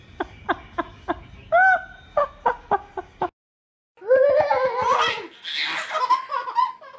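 A string of short vocal bursts, about three a second with one longer pitched call among them, cuts off suddenly. About a second later a baby belly-laughs loudly in long breathless bursts.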